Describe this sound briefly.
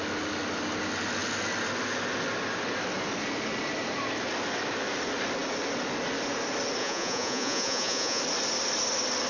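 Heavy diesel engines of a Caterpillar 992C wheel loader and a Caterpillar 777 haul truck working at a quarry face: a loud, steady drone.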